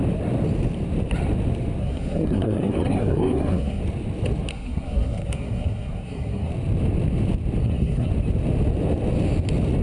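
Loud low wind rumble on the microphone of a camera riding on a road bicycle in a moving pack, growing louder about two and a half seconds in and again in the second half.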